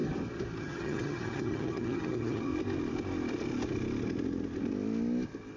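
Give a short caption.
2018 KTM 250 XC-W TPI fuel-injected two-stroke single running under load on a trail ride, revs rising and falling with the throttle.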